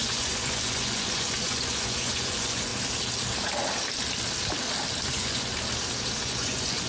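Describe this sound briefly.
Bacon frying in a pot.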